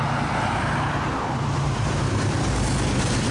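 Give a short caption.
Road traffic passing close by on a bridge roadway: a steady wash of car engine and tyre noise that swells and eases as vehicles go past.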